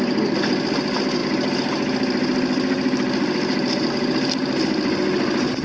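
Motorboat engine running steadily at low speed.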